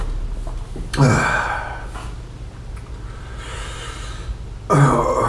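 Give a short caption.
A man gasping, groaning and breathing hard in several loud breathy bursts, each falling in pitch, from the burning heat of a raw Trinidad scorpion pepper he has just eaten.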